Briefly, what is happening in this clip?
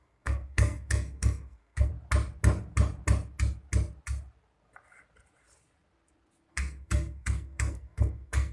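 Stone pestle pounding garlic cloves in a stone mortar.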